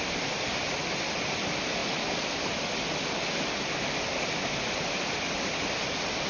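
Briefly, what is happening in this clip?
Waterfall pouring down a rocky cliff into the pool below: a steady, unbroken rush of falling water.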